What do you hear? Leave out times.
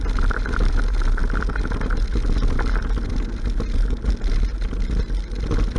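Wind buffeting the microphone of a camera on a moving mountain bike: a steady, heavy low rumble mixed with the noise of tyres rolling over a dirt trail.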